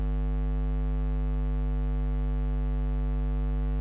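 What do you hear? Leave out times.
Steady electrical mains hum with a layer of hiss, unchanging throughout and with no sound from the filmed scene: the hum of a silent home movie's transfer rather than anything on location.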